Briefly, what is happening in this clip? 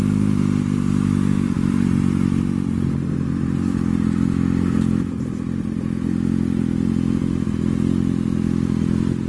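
2019 Kawasaki ZX-6R 636's inline-four engine idling steadily through an M4 aftermarket exhaust.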